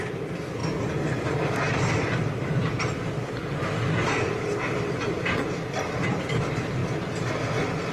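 Train of tank cars rolling slowly past as it gets going again, the wheels rumbling over the rails with irregular metallic clanks. Heard from inside a van.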